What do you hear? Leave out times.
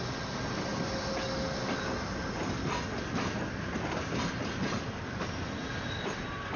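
Amtrak Auto Train's GE Genesis P42 diesel locomotive approaching and passing.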